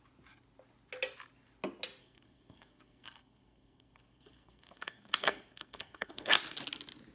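Plastic wrapper of a mochi ice cream pack being torn and crinkled open, with a plastic tray lid lifted. A few scattered crackles at first, then dense crinkling over the last three seconds, loudest near the end.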